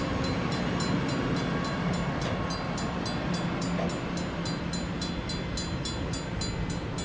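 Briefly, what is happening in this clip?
Passenger coaches of an AMT commuter train rolling past close by, with a steady rumble and clatter of wheels on the rails.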